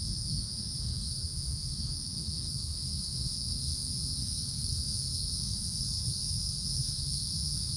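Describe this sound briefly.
Cicadas droning in a steady, unbroken high buzz, over a low background rumble.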